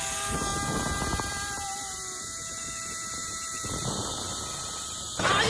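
Zipline trolley pulleys running along the steel cable: a whine of several steady tones that starts with a short rise and fades away over two to three seconds, over a rush of wind noise. Near the end a louder, busier sound cuts in suddenly.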